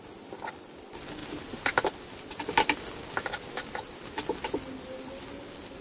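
Diced red onion and garlic sizzling faintly in oil in a non-stick wok, with scattered small pops and crackles; the hiss grows a little about one and a half seconds in.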